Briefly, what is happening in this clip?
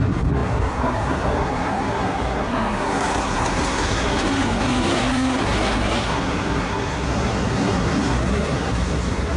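City street traffic: a steady background of road noise.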